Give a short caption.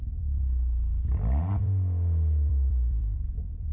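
Ford Fiesta ST's turbocharged 1.6-litre four-cylinder idling through a newly fitted KMS Hurricane cat-back exhaust and blipped in a series of quick revs.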